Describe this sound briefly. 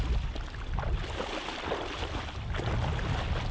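Fast mountain-river water rushing and splashing over a low rumble.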